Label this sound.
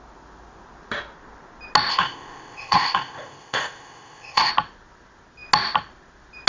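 micro welder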